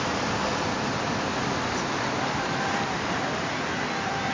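Steady rush of ocean surf and water splashing as a crowd runs through the shallows, with faint voices calling in the background.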